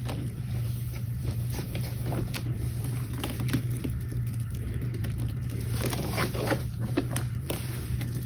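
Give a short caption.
Hands squeezing and kneading sponges soaked in thick Ajax cleanser paste: soft wet squishes with many small irregular pops and crackles, over a steady low hum.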